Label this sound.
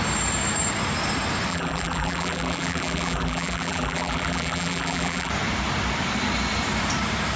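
machinery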